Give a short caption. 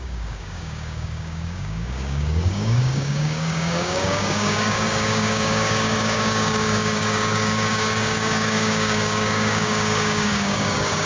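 Rock buggy engine revving up in a couple of rising pulls.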